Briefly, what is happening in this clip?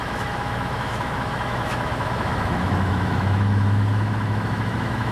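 Semi tractor's diesel engine idling steadily.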